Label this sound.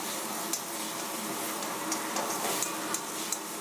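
frying chicken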